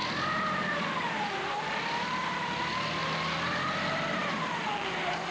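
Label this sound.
engine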